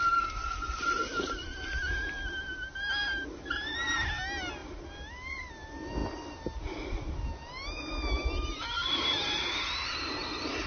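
Air squealing out of a punctured plastic toy ball as it deflates: a wavering whistle that drifts in pitch, breaking into quick warbles about three to four seconds in.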